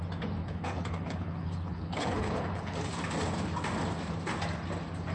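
Heavy engine running steadily, with scattered knocks and a burst of rough crunching noise about one and a half seconds in.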